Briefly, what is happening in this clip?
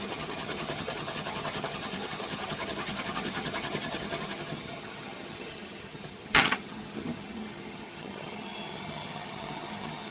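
Toothbrush scrubbing a phone logic board to clean off solder flux.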